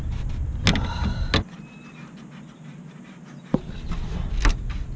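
Pliers working a spring hose clamp on a radiator hose, giving a few sharp metal clicks, over a low rumble that drops out for about two seconds in the middle.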